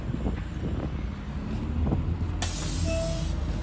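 City bus idling at a stop with a steady low diesel rumble. About two and a half seconds in, a loud hiss of compressed air from the bus's air system lasts about a second, with a short beep inside it.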